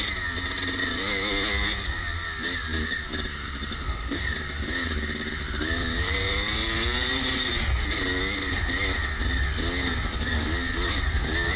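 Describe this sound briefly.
Kawasaki KX250 dirt bike engine revving up and down as it is ridden uphill over rough grass, its pitch rising and falling with the throttle, with wind buffeting the microphone.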